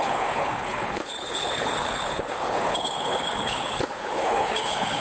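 Tennis rally: a tennis ball struck by rackets, several sharp hits roughly every second and a half, over a steady background noise. A high, steady whine comes and goes between the hits.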